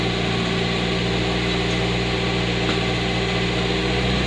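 Car engine idling steadily at operating temperature, a constant hum heard from inside the car.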